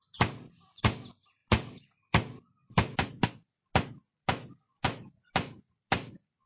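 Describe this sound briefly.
A hammer striking a red-hot iron bar on a round iron anvil, hand-forging it.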